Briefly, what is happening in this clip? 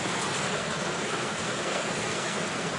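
Heavy rain pouring down in a steady hiss.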